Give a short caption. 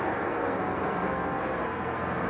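Vintage 1969 Polaris Mustang snowmobile's JLO 372 two-stroke engine running steadily under way, its pitch wavering up and down with the throttle.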